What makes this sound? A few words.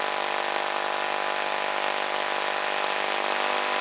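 electric motor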